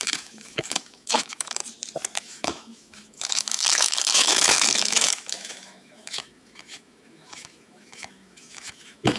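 Foil trading-card pack wrapper crinkling and tearing as it is opened and pulled off the cards, loudest for about two seconds in the middle. Faint clicks from the cards being handled come before and after.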